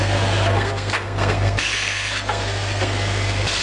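Automatic cat-litter bag packing machine running: a steady low hum under the clatter of its mechanism, with hisses of compressed air about a second in and again near the end.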